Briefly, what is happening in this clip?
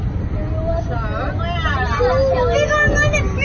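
Sydney Metro train running at speed, heard from inside the front carriage as a steady low rumble, with passengers chatting over it.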